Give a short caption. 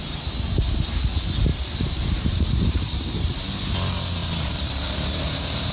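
Cicadas calling in the trees.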